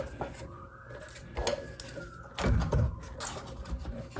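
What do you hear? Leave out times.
Ninebot Max scooter wheel and its rubber tire being handled by hand on a rug.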